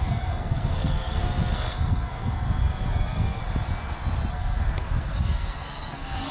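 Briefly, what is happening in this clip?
Electric motor and propeller of a foam RC biplane whining overhead, its pitch falling and rising as the throttle changes. A low, gusting rumble of wind on the microphone runs under it.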